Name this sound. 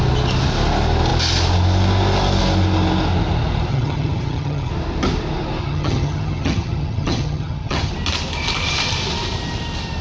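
vehicle engine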